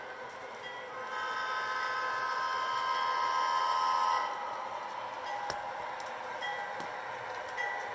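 Model Dash 8 locomotive's onboard sound system sounding its horn, a held chord from about a second in that cuts off sharply about four seconds in, over the steady running noise of the long model train on the track. A bell dings about once a second through the rest.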